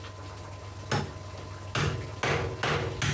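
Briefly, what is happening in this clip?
Repeated hard knocks of kitchen work.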